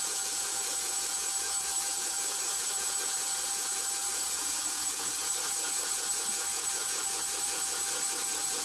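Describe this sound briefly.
Electric hand mixer running steadily, its beaters whisking eggs and sugar in a plastic bowl with a steady whine.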